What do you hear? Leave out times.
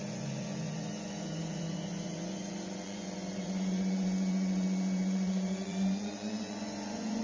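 A 960-watt universal washing-machine motor starts up under a speed controller and runs free with a steady whine.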